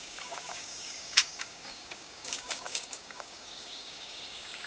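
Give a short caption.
Scattered clicks and a few sharp cracks.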